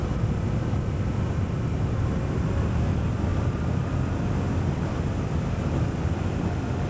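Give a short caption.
A Yamaha Ténéré 700 Rally's 689 cc parallel-twin engine running through an Akrapovič exhaust while the bike is ridden.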